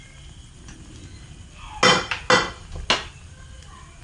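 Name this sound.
kitchen utensil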